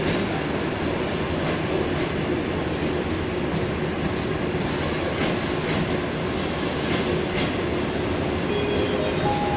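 Conventional passenger coaches rolling slowly past on the station track: a steady rumble of wheels on rail, with a steady hum running underneath.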